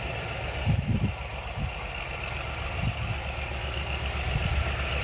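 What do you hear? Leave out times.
Diesel freight locomotives approaching slowly: a steady low engine rumble that grows louder as they near.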